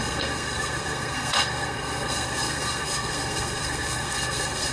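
Two clicks from handling a Distress ink pad and blending brush, a faint one and then a sharp one about one and a half seconds in. Under them runs a faint, steady high whine.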